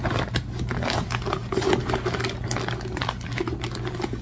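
Plastic zip-top bag of flour crinkling and rustling in irregular crackles as it is handled and flour is scooped out of it.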